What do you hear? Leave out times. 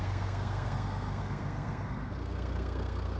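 Heavy truck diesel engines idling steadily, in shots cut together.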